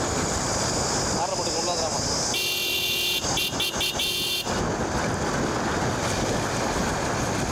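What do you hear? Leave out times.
Loud, steady rushing noise of wind on the microphone and a motorcycle running at speed alongside racing bullock carts.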